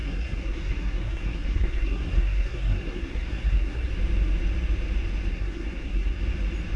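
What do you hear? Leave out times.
Steady cockpit noise of an Airbus A319 airliner on approach: a constant low rumble and rush of air, with a faint steady high tone above it.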